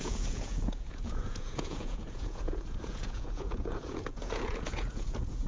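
Wind buffeting the microphone, with rustling of dry brush and of a backpack's fabric and a string of sharp clicks and knocks as gear is handled.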